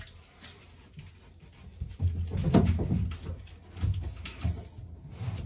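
Rustling and knocking as a sheet of foil-faced insulation is handled and pushed up against the aluminium ceiling frame, loudest about two and a half seconds in.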